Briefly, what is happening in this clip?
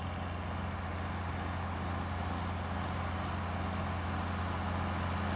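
John Deere 6030's turbocharged 531 cubic inch six-cylinder diesel running steadily under load as it pulls a plow, growing louder throughout as the tractor comes closer.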